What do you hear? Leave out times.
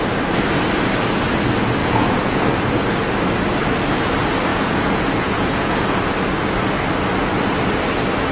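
Steady rushing noise on the deck of a moving ship: wind across the microphone mixed with water rushing past the hull, over a faint steady low hum.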